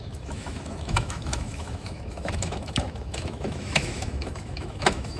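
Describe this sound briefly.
Scattered clicks and light knocks of hands working plastic wiring clips loose behind a 1968 Ford Mustang's instrument cluster.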